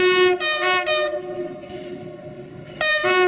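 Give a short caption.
Duewag-built DB Class 628 diesel multiple unit sounding its horn in several short blasts.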